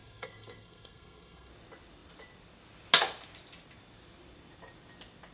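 Spoon clinking lightly against a small glass bowl and dessert glasses while chopped Toffifee is spooned out: a few soft, briefly ringing clinks spaced apart, with one sharper knock about three seconds in.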